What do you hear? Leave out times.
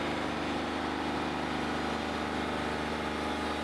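Wood-Mizer LT40 hydraulic portable band sawmill running, its engine steady as the sawhead works a log into a squared beam.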